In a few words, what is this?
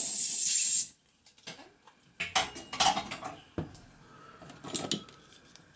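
gas torch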